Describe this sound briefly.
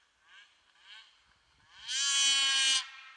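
Polaris 800 Assault snowmobile's two-stroke twin with a GGB mountain can, revving in the distance, its pitch rising and falling several times.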